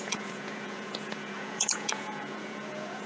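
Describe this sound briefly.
Computer mouse clicking in three quick groups of two or three clicks each, over a faint steady hum.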